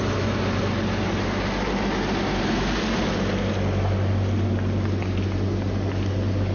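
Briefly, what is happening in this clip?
Small diesel trucks loaded with oil palm fruit bunches labour through deep mud. Their engines run steadily under load, and the pitch steps up and down several times as the drivers throttle and shift.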